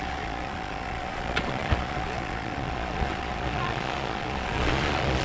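An off-road 4x4's engine running as it crawls through a deep mud rut, with a couple of sharp clicks about one and a half seconds in and a louder surge near the end as the engine is pushed harder.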